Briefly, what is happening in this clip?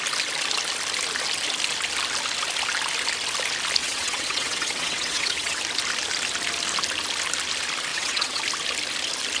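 Small garden-pond waterfall: water spilling steadily over slate stones into the pond, a continuous trickling splash.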